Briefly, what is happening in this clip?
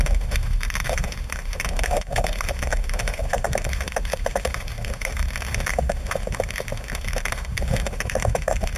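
Underwater ambience picked up by a camera in a waterproof housing.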